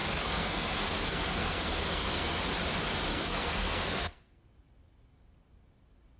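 Steady hiss of a noise test signal played through loudspeakers driven by a Buckeye Amps 3-channel Purifi 1ET400A amplifier, cutting off suddenly about four seconds in. After it stops, only faint room tone remains, with no audible noise from the idle amplifier at maximum volume.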